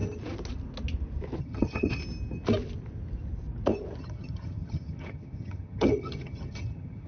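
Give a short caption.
A hickory round splitting open around a steel wedge.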